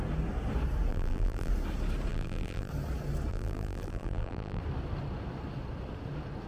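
Low rumble of road traffic, swelling to its loudest about a second in and then settling to a steady background.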